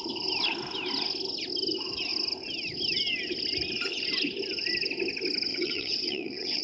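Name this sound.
birds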